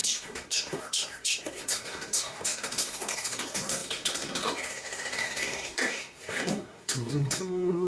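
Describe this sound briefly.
Vocal beatboxing of drum sounds in a tiled shower.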